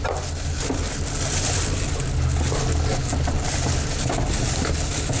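Light handling noise under the hood: a plastic bag rustling and a few short clicks of a flathead screwdriver working a hose clamp loose on the intake hose, over a steady low hum.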